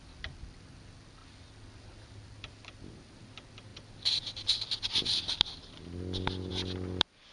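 Water lapping against a boat's hull, in irregular small splashes and ticks over a low steady hum. Near the end a steady low buzz lasts about a second and cuts off abruptly.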